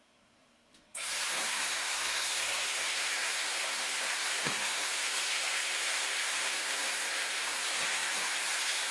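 Dyson Airwrap hair styler with its smoothing brush attachment switching on about a second in, then blowing a steady rush of air.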